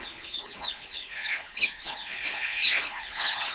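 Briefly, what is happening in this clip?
Chicks peeping.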